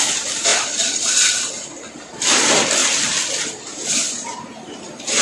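Dry puffed rice poured from a plastic bag into a kadai, with the bag crinkling: a hissing rustle that comes in a few uneven surges, the last one near the end.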